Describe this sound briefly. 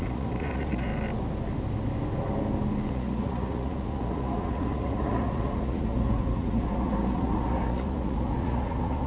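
Brushless motor and geared drivetrain of a radio-controlled rock crawler on TRX-4 portal axles, running steadily at crawling speed as the truck creeps over rocks. A low hum sits under a motor whine that shifts in pitch now and then.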